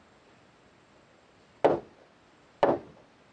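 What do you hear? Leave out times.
Wood striking wood: a piece of timber used as a mallet knocks a notched wooden beam to seat a timber-frame joint.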